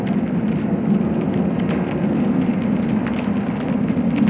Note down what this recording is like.
A stormy night at Taubanesentralen, which use to serve as the central machine hub of the transport wires carrying coal from the surrounding mines. Recorded with contact mics.